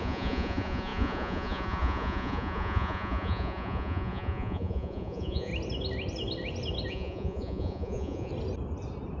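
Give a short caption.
Wild songbirds chirping and singing: many short, high chirps, some falling in pitch, over a low, steady background rumble.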